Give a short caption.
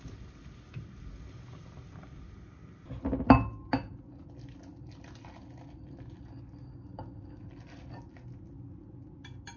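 Cooking instant ramen in a saucepan.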